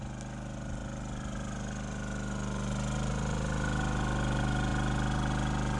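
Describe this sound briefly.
Honda EU2000i inverter generator, a single-cylinder four-stroke, running steadily on eco mode.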